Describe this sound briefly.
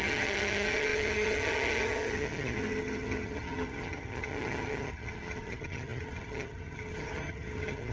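Volvo 850 race car's five-cylinder engine heard from inside the stripped cabin, working hard around a circuit: it revs up through the gears in rising sweeps and drops in pitch at each shift and lift, over steady road and wind noise.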